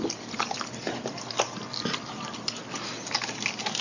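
Dog eating a whole raw fish: irregular wet clicks, bites and crunches of its jaws on the fish.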